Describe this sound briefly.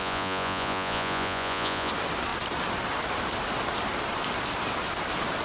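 Steady rain: a continuous even hiss with many scattered light drop ticks.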